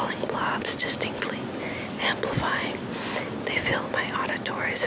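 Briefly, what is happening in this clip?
Whispered speech: a person reading a book passage aloud in a whisper, with frequent sharp clicks throughout.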